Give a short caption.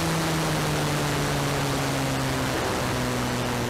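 An Aerobeez MXS-R RC plane in flight, heard from on board: its electric motor and propeller hum over loud wind rush.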